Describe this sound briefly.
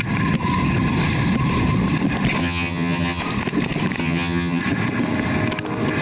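Kiteboard planing fast across choppy sea: a steady rushing hiss of water and spray along the board, mixed with wind on the microphone.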